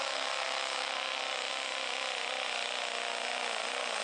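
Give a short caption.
Chevrolet Silverado diesel pickup at full throttle pulling a sled: the turbocharged diesel runs flat out under heavy load, a loud steady drone with a thin high turbo whistle over it.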